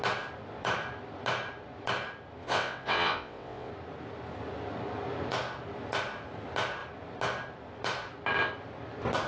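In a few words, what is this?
anvil hammering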